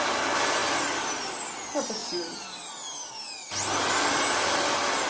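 A Fakir Daky 1600-watt stick vacuum cleaner's motor runs at full speed with a high whine. It is switched off about half a second in and winds down with a falling whine. About three and a half seconds in it is switched on again, spins up with a rising whine, runs briefly, and winds down again near the end.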